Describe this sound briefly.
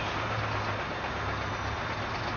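Container truck's diesel engine idling steadily, heard from inside the cab, with a faint high whine that rises and falls.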